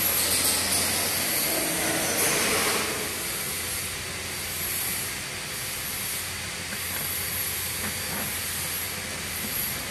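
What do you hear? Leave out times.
Pomegranate peeling machine running.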